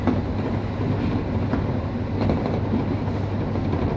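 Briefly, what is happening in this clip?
Electric train running on the rails, heard from inside the front car: a steady low hum under rumbling wheel-on-rail noise, with a few sharp clicks, getting slowly quieter.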